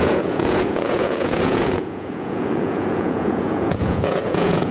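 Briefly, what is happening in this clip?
Daylight aerial fireworks shells bursting overhead.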